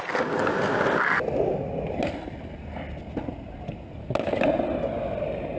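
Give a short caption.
Skateboard wheels rolling on concrete, broken by several sharp clacks of the board hitting the ground.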